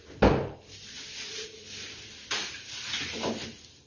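Refrigerator door thudding shut about half a second in, followed by a few clattering knocks of kitchen things being handled on the counter.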